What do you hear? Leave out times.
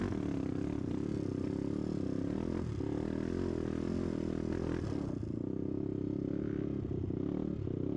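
Off-road trail motorcycle engine running hard.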